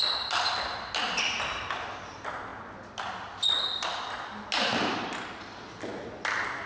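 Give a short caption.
Table tennis rally.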